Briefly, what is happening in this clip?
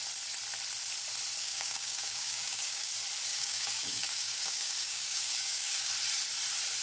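Shrimp frying in hot oil in a stainless steel saucepan: a steady, even sizzle, with a faint low hum underneath.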